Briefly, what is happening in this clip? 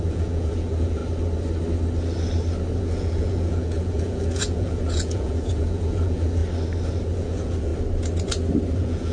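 A steady low hum, with a few faint cuts and scrapes of a rough-out carving knife on a small block of wood.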